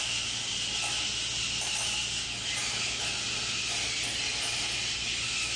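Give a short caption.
Servomotors of a small wheeled Arduino robot driving and turning it, a faint mechanical whirring with small ticks, under a steady hiss.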